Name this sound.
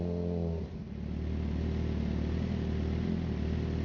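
motorcycle engine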